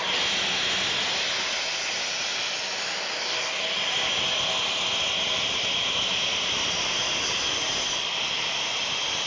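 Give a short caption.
Corded angle grinder running steadily while grinding steel on an oil-tank pig roaster: a continuous high whine and grinding hiss that shifts slightly as the disc bears on the metal.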